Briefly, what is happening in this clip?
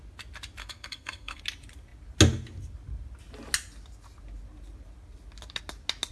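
Plastic Fidget Cube being worked by hand, its buttons and switches giving scattered small sharp clicks.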